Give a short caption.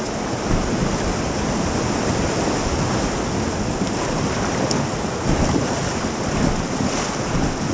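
Rushing river water of a rapid around an inflatable raft, with wind buffeting the microphone.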